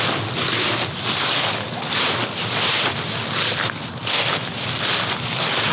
Innenstadt - St. Ulrich-Dom, Augsburg, Germany - Walking on leaves
walking on leaves